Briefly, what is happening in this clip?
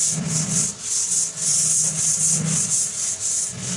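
Long-handled scrub brush scrubbing a wet, soapy tile floor in rapid back-and-forth strokes, a steady bristly hiss.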